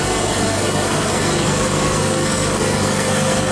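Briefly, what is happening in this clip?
Sauer WP4205 B3-6 gas booster, an electric-motor-driven reciprocating compressor, running steadily and loudly.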